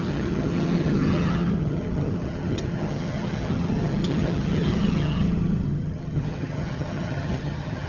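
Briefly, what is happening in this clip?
Wind buffeting the microphone and the rattle of a mountain bike riding down a rough trail, with a few sharp clicks.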